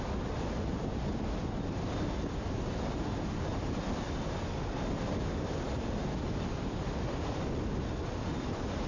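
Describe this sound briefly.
Steady low rush of wind over the microphone mixed with tyre and road noise from a car driving at a constant speed.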